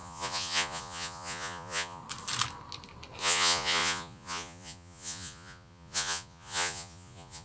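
Clear plastic bag crinkling and rustling as it is handled, in irregular crackles, busiest about three and a half seconds in.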